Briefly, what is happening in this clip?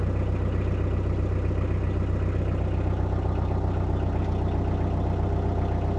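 Bobcat 743B skid steer's diesel engine running steadily at idle, holding an even pitch.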